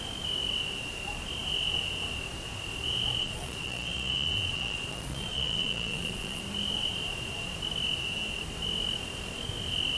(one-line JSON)
{"title": "Unnamed Road, Aminteo, Greece - Night sounds in the field", "date": "2021-08-28 00:47:00", "description": "Record by: Alexandros Hadjitimotheou", "latitude": "40.66", "longitude": "21.73", "altitude": "538", "timezone": "Europe/Athens"}